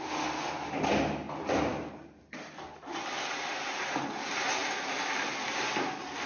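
Aluminum window screen frame scraping against the window frame twice, about half a second in and again just after. After a sudden cut, a steady hiss follows.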